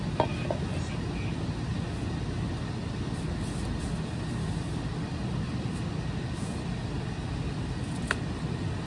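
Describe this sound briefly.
Steady low background rumble outdoors.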